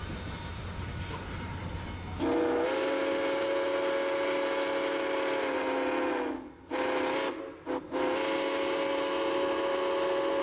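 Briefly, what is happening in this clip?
Steam whistle of C&O 1309, a 1949 Baldwin 2-6-6-2 Mallet compound steam locomotive, blowing a long chime blast of several tones at once.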